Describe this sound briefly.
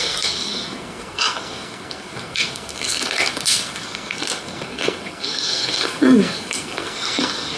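Two people eating chicken feet and fries: wet chewing and biting.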